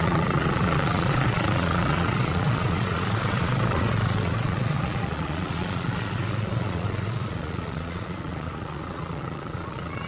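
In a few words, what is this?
motor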